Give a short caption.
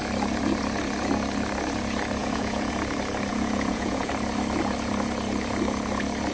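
A motor-driven pump running with a steady hum, circulating cleaning solution through a pressure washer heater coil and back into a bucket, with water churning where the return hose discharges.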